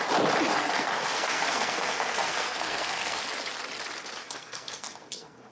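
A martial artist's sharp, high-pitched fighting yell (kiai) ends just after the start, then a crowd of watching students cheers and claps, fading away over about four seconds.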